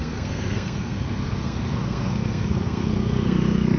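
Street traffic: cars and motorcycles passing close by. An engine's low hum grows louder through the second half as a vehicle draws near.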